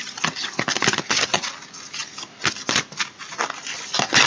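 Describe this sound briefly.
A deck of oracle cards being shuffled by hand: a long run of quick, irregular card snaps and rustles, with a few short pauses.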